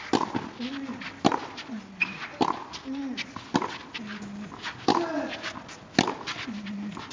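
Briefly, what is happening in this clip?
Professional clay-court tennis rally heard at court level.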